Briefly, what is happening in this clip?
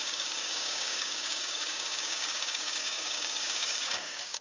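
Handheld power drill with a 1/8-inch titanium-plated bit drilling a pilot hole for a screw through the metal collar of a chimney rain cap.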